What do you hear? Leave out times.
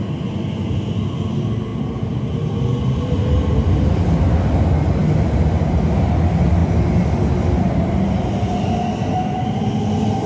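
Elizabeth line Class 345 electric multiple unit passing close along a station platform, its running noise building steadily to a loud, even rumble.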